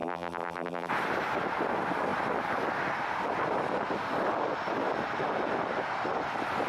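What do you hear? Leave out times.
Airbus A320-211's CFM56 turbofan engines running at taxi power: a steady jet rush with a faint high whine.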